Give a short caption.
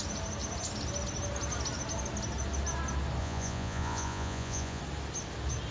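Short, high-pitched animal chirps.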